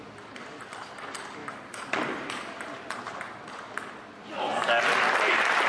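Table tennis rally: the ball clicks sharply off the bats and table, stroke after stroke. About four and a half seconds in, the arena crowd starts loud applause and cheering as the point ends.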